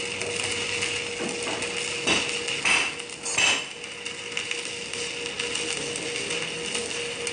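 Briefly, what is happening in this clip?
Stick (shielded metal arc) welding arc crackling steadily over a faint steady hum.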